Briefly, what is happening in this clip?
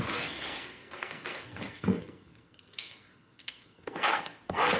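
Plastic shrink wrap being torn and peeled off a sealed box of trading cards.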